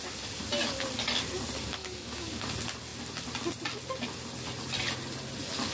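Dried anchovies and chopped aromatics sizzling in hot oil in a stainless steel wok, stirred with a metal ladle that scrapes and clinks against the pan again and again.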